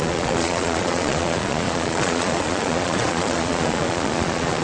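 Steady rushing of a shallow, rocky mountain stream flowing over boulders.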